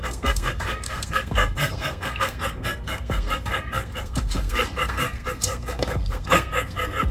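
A dog eating dry kibble from a stainless steel bowl: a quick, even run of chewing and crunching sounds, several a second.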